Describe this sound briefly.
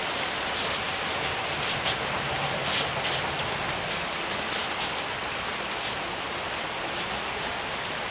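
A steady rushing hiss under a few faint clicks and a quick double high chirp from small birds feeding at a bird table of sunflower seeds.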